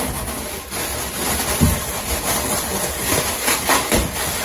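Thin clear plastic bag rustling and crinkling as it is stretched over a stainless steel bowl of dough, with a few soft crackles.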